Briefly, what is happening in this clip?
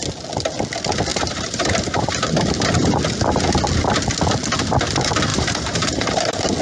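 Hail and heavy rain falling: a dense patter of sharp clicks as hailstones strike, over a steady rushing hiss of rain.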